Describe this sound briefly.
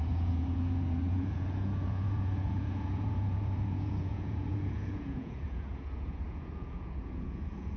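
Caterpillar 950H wheel loader's diesel engine running and revving while it works its bucket hydraulics, with a whine that drops and rises in pitch several times.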